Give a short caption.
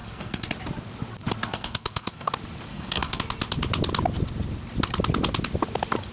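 Hammer striking wooden stakes to drive them into the ground.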